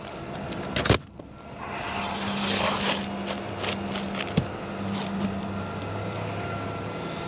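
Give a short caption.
Pneumatic coil roofing nailer shooting nails through asphalt architectural shingles.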